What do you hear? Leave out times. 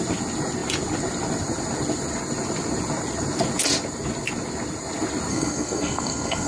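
Pot of black soup simmering, a soft steady bubbling with faint pops.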